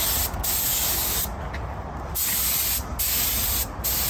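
Compressed-air paint spray gun hissing as it sprays primer onto a wheel rim. The hiss breaks off briefly several times, once for most of a second.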